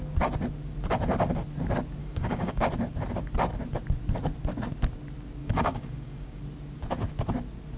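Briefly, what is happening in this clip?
A pen scribbling: quick, irregular scratchy strokes in runs, with a couple of brief pauses.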